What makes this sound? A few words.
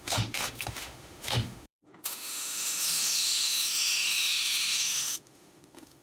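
slime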